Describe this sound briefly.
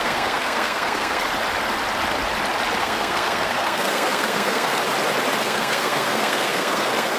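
Water rushing over a small rocky cascade in a creek.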